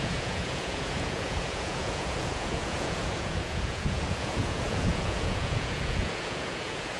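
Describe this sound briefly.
Sea waves washing on a shingle beach, a steady hiss of surf, with wind noise on the microphone.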